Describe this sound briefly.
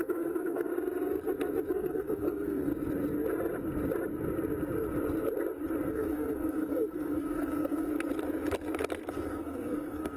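Ride noise picked up by a camera mounted on a moving bicycle.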